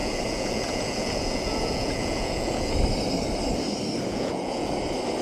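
Gas camp stove burner running at a steady roar under a kettle heating water.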